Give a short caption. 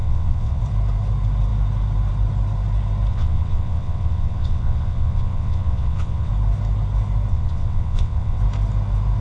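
Steady low rumble with a faint high hum, and a few faint knocks.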